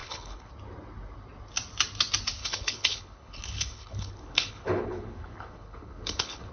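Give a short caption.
Red onion being sliced in the hand with a kitchen knife: quick runs of crisp clicks and crunches as the blade cuts through the layers, with short pauses between the runs.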